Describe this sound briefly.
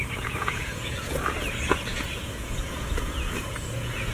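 Birds chirping over and over in short, often falling calls, with a low steady hum underneath.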